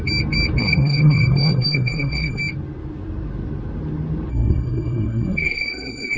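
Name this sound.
warning buzzer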